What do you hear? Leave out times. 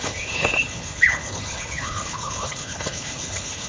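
Forest ambience.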